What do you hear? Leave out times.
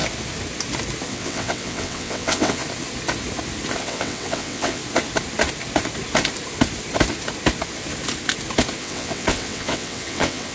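Sharp clicks and taps of wooden chopsticks knocking on a split bamboo tube as small fish are picked out onto a banana leaf, over a wood fire crackling.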